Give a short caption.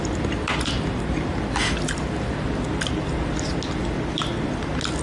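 Close-up eating sounds: chewing and mouth noises as noodles are eaten with chopsticks from a plastic bowl, with scattered light clicks of the chopsticks.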